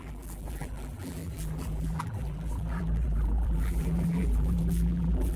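Alaskan Malamute rolling and wriggling on its back in thin snow over grass, its fur and harness scuffing and rustling, with a few brief whines. A steady low engine hum grows louder underneath.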